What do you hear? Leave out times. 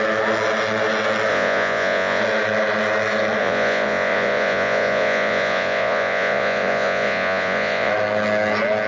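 A pack of C Racing Hydro outboard hydroplanes running at speed together: several two-stroke racing outboard engines with their notes overlapping into one steady, continuous drone.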